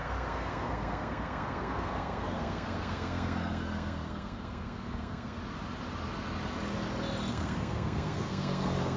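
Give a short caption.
Light road traffic: cars, motorcycles and auto-rickshaws passing one after another.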